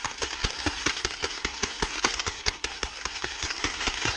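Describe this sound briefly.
Fireworks display.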